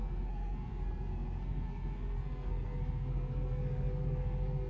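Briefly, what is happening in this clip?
Fendt 211 tractor running under steady load while driving a six-rotor tedder from the PTO at 540, heard from inside the cab.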